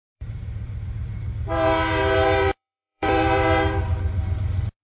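CSX freight diesel locomotive sounding its multi-note air horn for about two seconds, starting a little under two seconds in, as a warning at a grade crossing. The engine's low rumble runs underneath, and the audio cuts out briefly several times.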